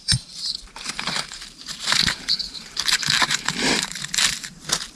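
Hands rustling and crunching through dry oak leaves and frozen snow on the forest floor while a frozen saffron milk cap mushroom is handled. Two sharp clicks open it, followed by uneven crackling rustles.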